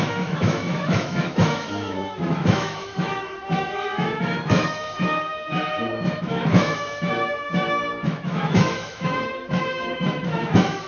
Pl. Jean Jaurès, Saint-Étienne, France - Procession Ste-Barbe - 2018
St-Etienne - de la cathédrale St-Charles Borromée au Musée de la mine - Procession de la Ste-Barbe
ZOOM H6
France métropolitaine, France